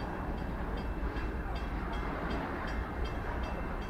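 Freight train of covered hopper cars rolling past close by: a steady low rumble of wheels on rail with a regular light clicking, about three a second.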